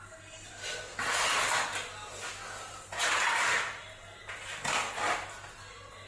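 Cement mortar being scraped and scooped out of a plastic basin in a few rough scrapes, the loudest about three seconds in.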